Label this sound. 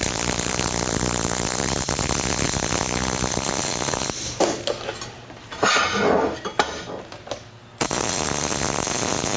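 MIG welder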